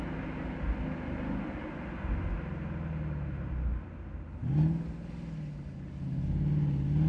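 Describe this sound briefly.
Ford Mustang GT's V8 under hard acceleration, its note climbing in pitch through several long pulls. The pulls are broken by upshifts and stretches off the throttle.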